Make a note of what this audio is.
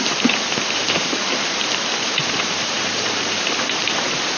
Falling Snow Recorded with a Hydrophone
Falling snow recorded with an Aquarian Audio H2a Hydrophone that was covered by snow that had already fallen and settled. Snow continued to fall and can be heard hitting the location of the hydrophone.
Recorded in the UK on the evening of 11th December, 2022.
The hydrophone was attached to a Zoom F6.
snow, falling-snow, winter, weather, cold